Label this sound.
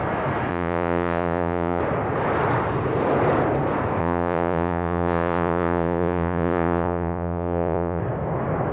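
jet engine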